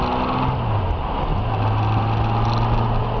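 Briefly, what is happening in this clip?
Touring motorcycle engine running while under way, its pitch shifting up and down as the rider speeds up and eases off through the bends, over a steady rush of wind and road noise.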